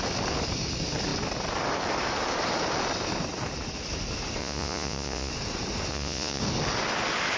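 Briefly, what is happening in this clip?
Wind rushing over the camera microphone on a fast zipline ride.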